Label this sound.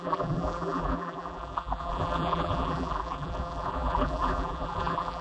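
snowboard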